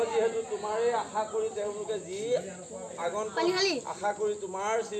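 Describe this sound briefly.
A group of women chanting a devotional naam together, repeating a short refrain over and over in a sung, wavering line. A steady high insect trill, typical of crickets, sounds behind the singing.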